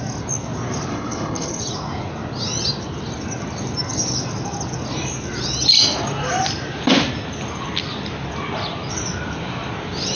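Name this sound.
songbird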